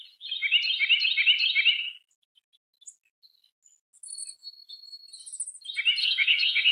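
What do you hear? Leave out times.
Common starling singing: varied chattering notes.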